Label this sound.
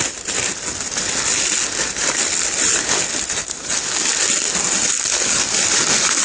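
wrapping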